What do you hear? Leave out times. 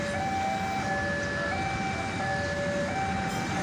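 A railway level-crossing warning alarm sounding a steady two-tone signal, its two pitches alternating evenly, while a train of fuel tank wagons rolls past over the crossing with a continuous rumble.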